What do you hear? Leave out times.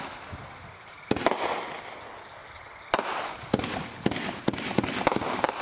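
Fireworks display: aerial shells bursting overhead, about ten sharp bangs at irregular intervals.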